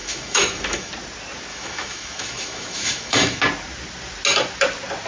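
Irregular sharp metallic clicks and knocks of a spanner working a transportation bolt out of the back of a washing machine: a couple near the start, then a quicker run of four or five from about three seconds in.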